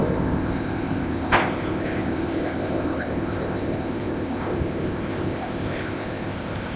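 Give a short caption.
Bakery production machinery running steadily, a conveyor line with a constant hum.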